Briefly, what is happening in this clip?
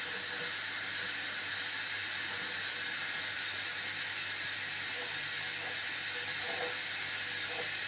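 Hand-held scraping tool cutting the rim of a spinning plywood bandsaw wheel, a steady hiss over the low hum of the washing-machine motor that drives it. The wheel is being turned down to match the other wheel's diameter and given a crown.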